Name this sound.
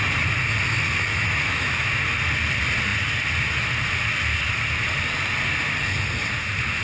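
wind noise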